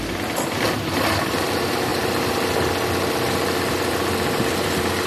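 Zigzag sewing machine running steadily, stitching a thick picot (pico) edge along fabric with the zigzag width dial set to 4.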